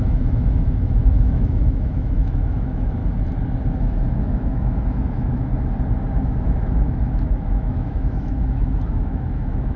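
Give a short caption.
Steady low rumble of tyre and engine noise inside a car's cabin as it drives along a highway.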